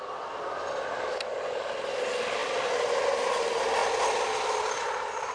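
Light hi-rail track inspection vehicle running along the railway line, a steady rolling rush that swells to its loudest about three and a half to four and a half seconds in and then fades away near the end.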